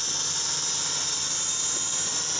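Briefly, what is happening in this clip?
LBLA S169 mini quadcopter's four motors and propellers whining steadily as it hovers low in altitude-hold mode, the pitch wavering slightly as the motors adjust.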